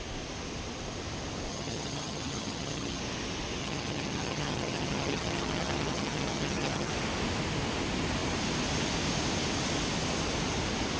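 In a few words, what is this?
river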